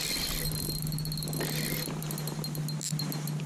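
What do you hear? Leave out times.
Spinning fishing reel clicking in fast runs of ticks as it is worked, over a steady low hum.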